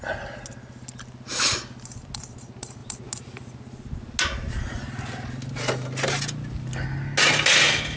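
Metal clinks, a sharp click and scrapes as a folding backpacking oven and its stove are handled; the loudest rattle comes near the end. Under them is the steady low hum of motorcycle engines, which grows louder past the halfway mark.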